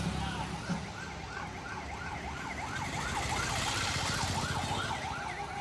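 Siren in a fast yelp, its pitch sweeping up and down about three times a second, over a loud low rumbling din.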